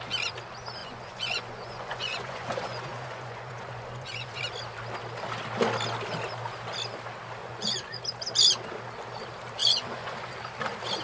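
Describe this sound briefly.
Birds calling: short calls at uneven intervals.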